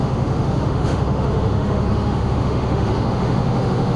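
Semi truck's diesel engine and road noise drone steadily inside the cab while it cruises at highway speed.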